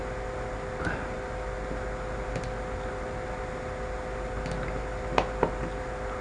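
A few faint computer mouse clicks, two close together about five seconds in, over a steady electrical hum and room hiss.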